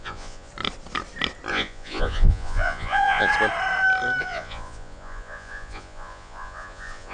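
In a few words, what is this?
pig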